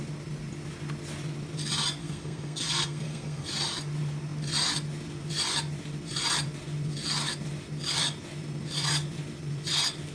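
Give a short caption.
Fork tines scraping lengthwise down the skin of a raw zucchini to score it.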